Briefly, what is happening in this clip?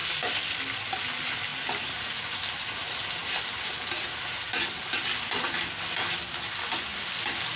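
Chopped vegetables and shredded chicken sizzling in hot oil in a stainless steel wok, stirred with a metal spatula that scrapes and clanks against the wok at irregular moments.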